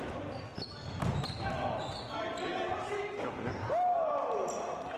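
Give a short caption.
Players' shouts and calls echoing around a large sports hall, mixed with footfalls and shoe squeaks on the wooden court during an indoor ultimate frisbee point.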